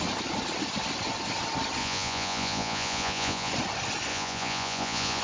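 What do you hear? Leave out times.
Steady engine and road noise heard from inside a moving vehicle on a wet highway, with tyre hiss and a faint wavering whine.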